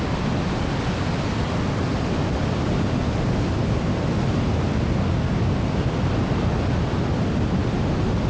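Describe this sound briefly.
Ocean surf breaking on a beach: a steady, unbroken wash of waves with a heavy low rumble, no single crash standing out.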